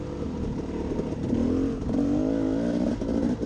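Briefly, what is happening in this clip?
2015 KTM 250 XC two-stroke dirt bike engine under riding load, its pitch rising and falling over and over as the throttle is worked.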